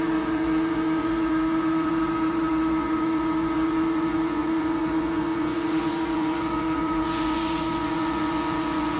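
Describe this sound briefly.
Large gantry CNC milling machine cutting a metal plate.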